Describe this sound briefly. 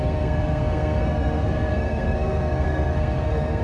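Airbus A319's IAE V2500 turbofan engines at takeoff-climb thrust, heard from the cabin beside the wing: a steady roar carrying a chord of many held tones, the multi-tone 'engine symphony' of the IAE engine.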